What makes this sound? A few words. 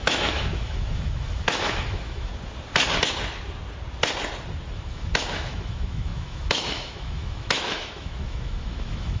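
firework barrage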